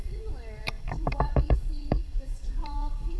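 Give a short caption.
Indistinct chatter of onlookers, including children's voices, over a steady low rumble of handling noise from the moving handheld camera.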